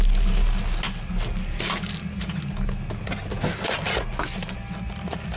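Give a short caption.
Plastic shrink wrap crinkling and tearing as it is stripped off a cardboard trading-card box, in scattered crackles and clicks, over a low steady hum.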